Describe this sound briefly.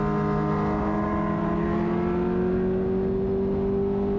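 Car engine running at a steady speed while driving.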